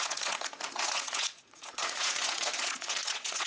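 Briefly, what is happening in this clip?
Plastic packaging crinkling and rustling as it is handled.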